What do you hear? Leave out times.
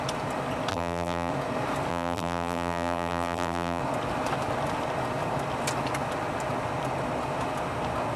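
Steady road and engine noise heard from inside a moving vehicle, with a constant faint hum.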